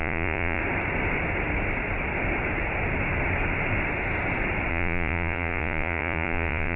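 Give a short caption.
Small waterfall pouring over a rock ledge and splashing into a shallow rocky pool, a steady, unbroken rush of falling water.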